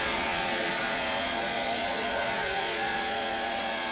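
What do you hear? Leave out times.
Orion 50 mini dirt bike's small engine running hard and loud, its pitch rising and falling as the throttle is worked.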